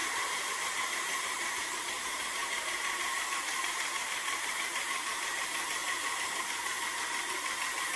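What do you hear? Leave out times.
Airless paint sprayer in use: a steady high hiss of paint atomising at the spray tip, starting abruptly as the gun is triggered, with the sprayer's pump running underneath.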